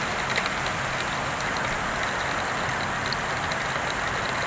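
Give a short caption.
Heavy rain falling steadily, a dense even hiss dotted with scattered ticks of individual drops.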